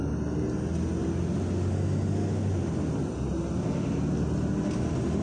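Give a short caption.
Inside the cabin of a LiAZ 5292.67 city bus under way: its YaMZ-53624 compressed-natural-gas engine and drivetrain hum.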